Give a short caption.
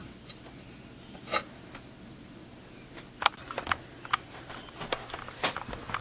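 Scattered light clicks and taps from hands and the camera handling the opened TV set.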